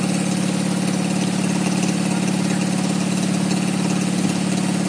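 Garden tractor engine idling steadily.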